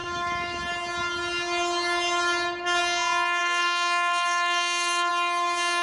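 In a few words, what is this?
train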